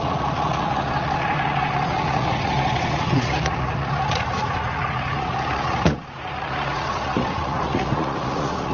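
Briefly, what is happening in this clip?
A truck engine idling steadily.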